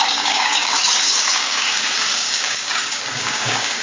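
Prawn crackers deep-frying in very hot oil in a wok: a steady sizzle as the crackers puff up.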